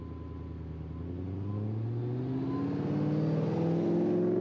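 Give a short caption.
Supercharged V8 of a 2010 Shelby GT500.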